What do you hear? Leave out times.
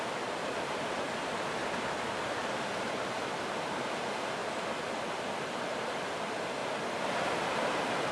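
Rain-swollen mountain river rushing down a rocky cascade.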